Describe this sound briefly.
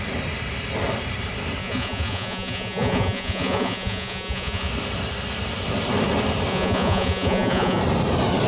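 Acetylene brazing torch flame hissing steadily as it heats copper tubing to unbraze the stubs, with a few faint knocks along the way.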